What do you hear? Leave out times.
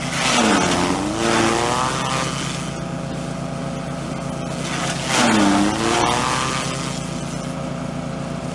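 Elephant grass chopper driven by a small engine, running steadily.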